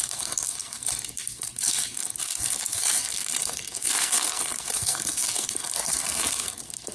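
Foil wrapper of a Donruss football card pack crinkling and tearing as it is ripped open by hand and the cards are slid out; the crinkling dies away shortly before the end.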